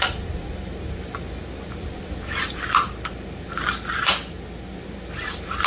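Husqvarna 272XP chainsaw recoil starter, off the saw, pulled four times by hand. Each pull is a quick swish of rope running out and rewinding, ending in a sharp click. It is a test of the freshly restrung rope with the spring wound six turns on the pulley.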